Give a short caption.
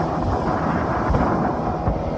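Outboard motor of an open fishing skiff running at speed, a steady engine drone with wind buffeting the microphone and irregular knocks throughout.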